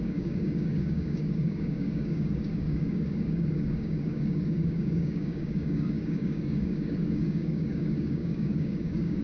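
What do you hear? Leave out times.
Steady, even cabin rumble of a Boeing 737-800 airliner: engine and airflow noise heard from inside the cabin, with no change through the stretch.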